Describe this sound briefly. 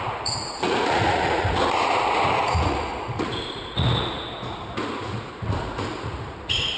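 Squash rally.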